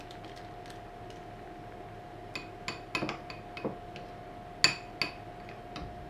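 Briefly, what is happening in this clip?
Metal spoon stirring thick slime in a glass bowl, clinking and knocking against the bowl at irregular intervals.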